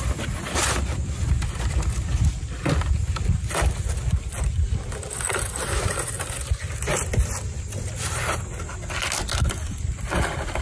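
Dry sheets of sun-dried peeled wood veneer knocking and scraping against each other as they are gathered and stacked by hand. The handling comes in scattered short clatters, with one sharper knock late on, over a low steady rumble.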